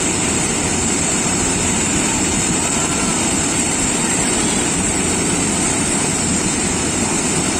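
Small waves breaking and washing up a sandy beach: a steady rushing noise, with wind rumbling on the microphone.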